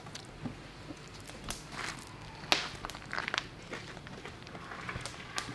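Scattered light clicks and knocks of kitchen handling, with a sharper knock about two and a half seconds in.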